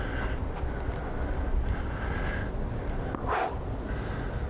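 A single crisp tennis ball strike about three and a half seconds in, over a steady low rumble.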